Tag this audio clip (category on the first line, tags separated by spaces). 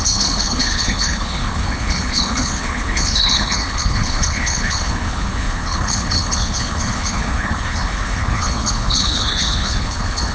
Soundscapes > Nature
alice-holt-forest phenological-recording meadow nature natural-soundscape raspberry-pi soundscape field-recording